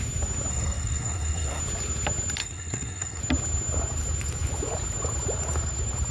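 Gloved hand scraping and brushing through loose sand, a soft grainy rustle, with two sharp clicks about two and a half and three and a half seconds in.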